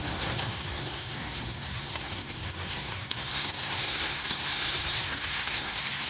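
Sliced onions sizzling in hot oil in a kadai, a steady hiss that grows a little louder about three and a half seconds in, when a wooden spatula starts stirring them.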